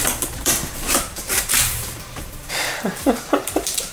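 Cardboard box being opened by hand: a series of sharp clicks and scrapes from the packing tape and cardboard flaps, with a few short squeaks as the flaps are bent back.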